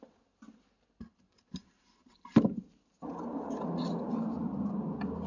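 Light clicks and taps from handling small parts and packaging, with one sharp knock about two and a half seconds in. From just past halfway there is a steady rushing noise with a low hum underneath.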